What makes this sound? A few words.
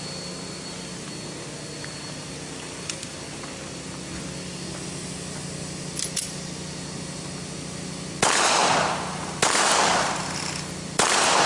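pistol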